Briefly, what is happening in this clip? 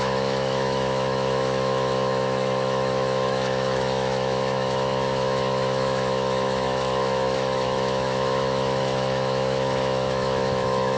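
Small engine running at a steady, unchanging speed, one even drone throughout.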